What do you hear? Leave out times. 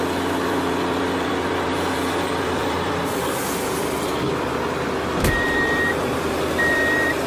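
Truck engine running steadily.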